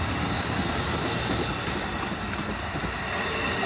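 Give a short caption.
Amtrak Superliner passenger cars rolling past close by.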